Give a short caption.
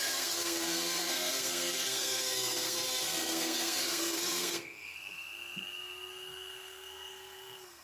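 Small low-powered rotary tool with a diamond disc grinding the edge of toughened glass: steady grinding over the motor's whine.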